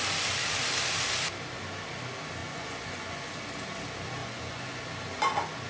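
Vegetables sizzling in olive oil in a frying pan, a steady hiss that cuts off abruptly about a second in. After that only the steady noise of a range hood fan remains, with one brief knock near the end.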